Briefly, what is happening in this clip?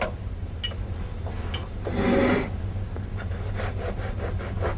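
A knife sawing through a crisp, grill-pressed panini crust, a steady rasping scrape.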